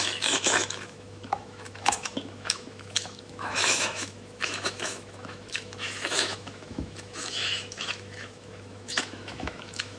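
Close-miked eating sounds of boiled lobster: wet chewing of lobster meat, with many short clicks and crackles as the shell and claw are pulled apart by hand.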